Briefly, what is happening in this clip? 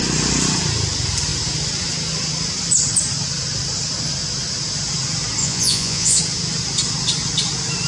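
Steady outdoor ambience: a low rumble under a steady high-pitched drone.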